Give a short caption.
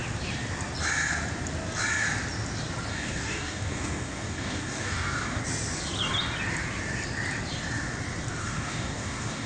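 Birds calling now and then.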